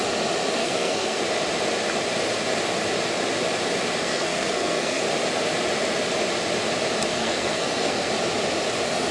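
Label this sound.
vehicle interior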